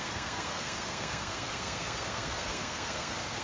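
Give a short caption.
Large tiered waterfall cascading into pools: a steady, even rush of falling water.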